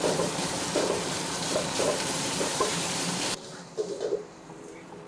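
Onions and tomato paste frying in olive oil in a pot, sizzling steadily while a spatula stirs them. The sizzle cuts off suddenly about three seconds in, leaving a much quieter stretch.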